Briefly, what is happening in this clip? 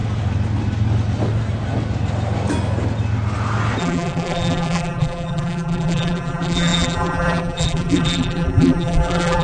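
Covered hopper cars of a freight grain train rolling past: a steady low rumble of steel wheels on rail.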